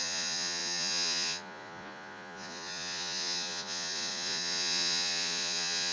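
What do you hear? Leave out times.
Bowl gouge making finishing cuts on a spinning acacia bowl on a Laguna 1836 wood lathe.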